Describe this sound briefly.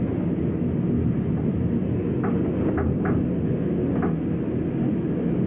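Interior running noise of a passenger train under way: a steady low rumble.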